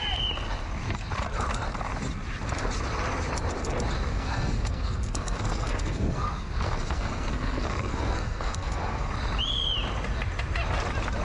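Downhill mountain bike rolling fast over a dirt trail: steady tyre and wind rush with frequent small clicks and rattles from the bike. Two brief high-pitched squeals cut through, one near the start and one about nine seconds in.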